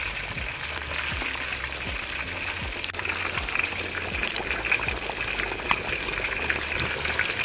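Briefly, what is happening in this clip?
Whole tilapia deep-frying in hot oil in a wok.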